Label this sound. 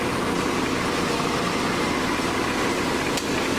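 lathe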